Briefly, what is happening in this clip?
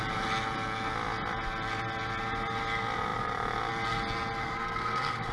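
Motorized bicycle's small engine running while riding.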